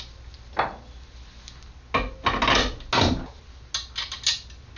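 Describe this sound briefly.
Steel hardware being fitted to a steel tank by hand: clinks and knocks of bolts, nuts and pipe fittings.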